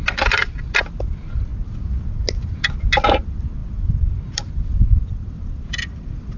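Irregular sharp clicks and snips of wire cutters and wire being cut, stripped and handled at a light fixture's socket base, with a low rumble underneath.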